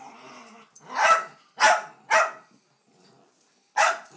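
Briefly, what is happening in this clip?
Dachshund barking at a vacuum cleaner: five sharp barks with short pauses between them.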